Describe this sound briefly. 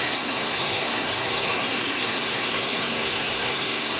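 Vacuum cleaner running steadily, its hose nozzle sucking at a long-haired cat's fur: an even airy rush with a faint constant hum underneath.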